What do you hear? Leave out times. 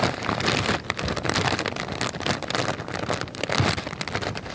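Tissue paper crinkled and rustled close to the microphone.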